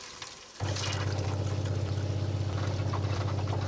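A motorhome's pressurised water-system pump cuts in under a second in and runs with a steady low hum, as the hand-basin tap is opened during priming. Water runs from the tap into the basin, with a brief hiss about a second in.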